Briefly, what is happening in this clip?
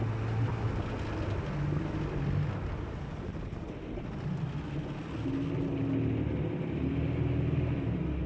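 Vikhr-25 two-stroke outboard motor running steadily under way, driving an aluminium Kazanka boat along a river.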